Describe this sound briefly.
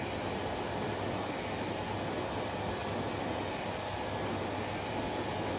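Hair dryer running steadily: a constant rush of blown air with a low hum underneath.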